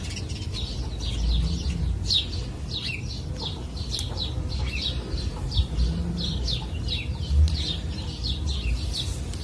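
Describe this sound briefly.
Small birds chirping continually in quick, high calls, over a low background rumble, with a few sharp clicks scattered through.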